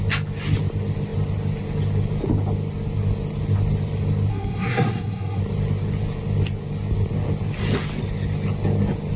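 Orange tabby cat meowing once near the end, a single call about a second long that rises, holds and dips slightly, over a low steady hum. It is the cat's wake-up call to its sleeping owner.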